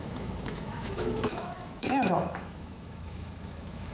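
A small ruler clicking and clattering against paper and the tabletop as it is handled and set aside, with the loudest clatter about two seconds in.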